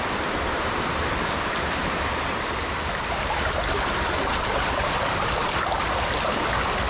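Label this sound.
river water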